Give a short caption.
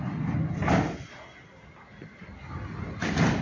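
Panels of a large nine-panel glass sliding folding door rolling along the track as the door is folded open, three runs in turn, each swelling and ending in a sharp knock.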